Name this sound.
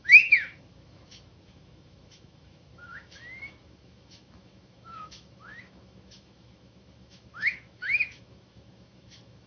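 parrot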